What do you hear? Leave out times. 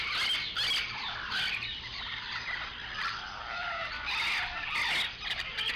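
Many caged parrots and small birds calling at once.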